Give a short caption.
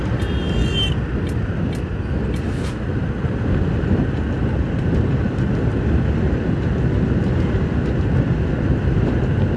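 Motorcycle running at steady cruising speed, its engine mixed with road and wind noise on the handlebar-mounted microphone.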